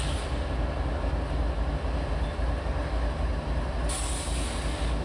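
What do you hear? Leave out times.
Diesel locomotives of a CSX freight train, GE Evolution-series units in the lead, approaching and passing close under power: a steady low engine drone with the rumble of wheels on rail.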